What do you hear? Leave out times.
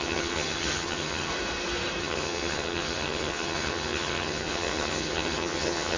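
Loaded rock cars of a freight train rolling past at steady speed: a continuous rumble of wheels on rail, with steady high-pitched tones above it.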